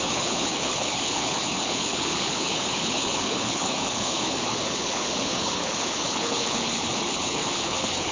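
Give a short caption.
Steady rushing outdoor noise.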